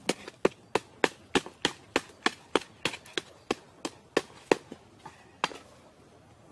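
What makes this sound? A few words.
knocking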